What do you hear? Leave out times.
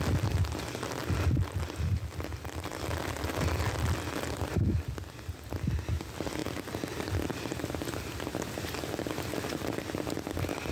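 Heavy hurricane rain pouring steadily, a dense even hiss of falling water, broken a few times by short dull thumps.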